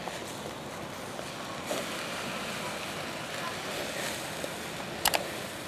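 Fish fillets sizzling in a wire grill basket over hot charcoal, a steady hiss. Two sharp clicks come just after five seconds in.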